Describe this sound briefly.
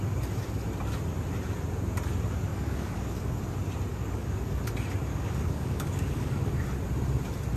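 A steady low rumble, with a few light metallic clicks as a wire spider strainer knocks against a wok of deep-frying food.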